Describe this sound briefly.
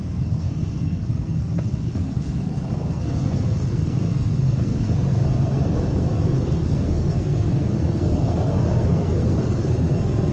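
Steady low rumble with faint, steady high-pitched tones above it, unchanging throughout.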